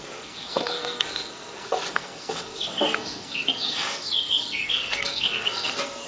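Birds chirping, with a run of short falling chirps in the middle, over the footsteps of someone walking along a gravelly path, about one step a second.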